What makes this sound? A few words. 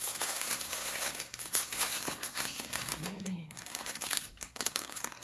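plastic bag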